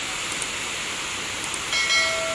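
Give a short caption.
Waterfall rushing: a steady, even hiss of falling water.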